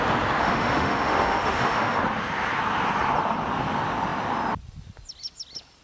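Loud, steady rushing noise that cuts off abruptly just under four and a half seconds in, followed by birds chirping faintly.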